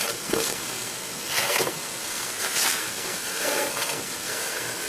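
Hands working the handle and control cable of a rusty manual lawn edger: a few short rasping scrapes of metal and cable being moved.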